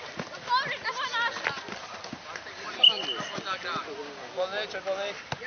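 Players' voices calling across a ball game at some distance, with scattered thuds and footfalls. A single sharp knock about two and a half seconds in is the loudest sound.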